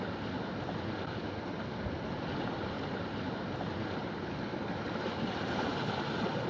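Steady wash of sea and wind, with no distinct strikes or tones.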